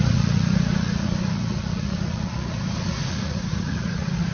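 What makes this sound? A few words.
vehicle engine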